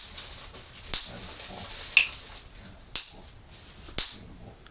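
Speedrite 980 electric fence energiser firing its high-voltage pulse across a spark gap: a sharp snap about once a second, five times. It is throwing a strong spark, the sign that the repaired unit is putting out its full output.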